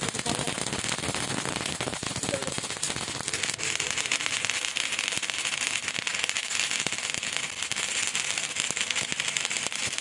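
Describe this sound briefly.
Stick-welding arc crackling steadily as the electrode burns along the steel.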